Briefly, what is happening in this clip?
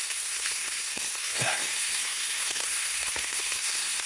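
Fillet steaks sizzling in a frying pan on campfire coals: a steady frying hiss with an occasional pop.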